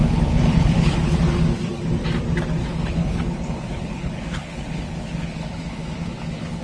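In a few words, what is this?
SUV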